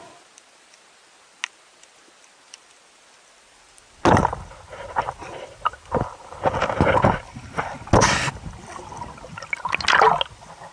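A few faint clicks underwater, then from about four seconds in, loud irregular splashing and sloshing of water around a diver at the surface, which dies away near the end.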